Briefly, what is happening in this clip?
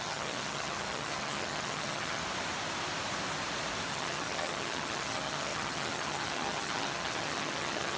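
Steady rushing of a mountain creek tumbling over rocks, an even, unbroken wash of water noise.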